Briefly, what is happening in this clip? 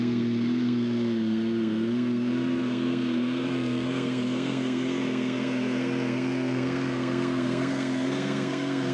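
John Deere light limited super stock pulling tractor's engine running flat out under load as it pulls the sled down the track.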